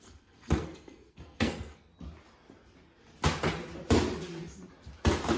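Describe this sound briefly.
Boxing gloves landing punches, heard as sharp thuds.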